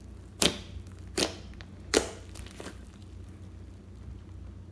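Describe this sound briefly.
Slime being kneaded, stretched and pressed by hand, its trapped air popping and crackling in irregular clusters of sharp pops.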